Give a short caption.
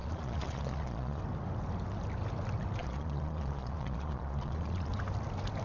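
Steady running water, a constant low rush with faint scattered drips and small splashes.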